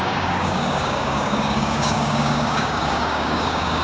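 Road traffic on a multi-lane road: a steady wash of tyre and engine noise from passing cars, with one vehicle's engine hum standing out for about a second near the middle.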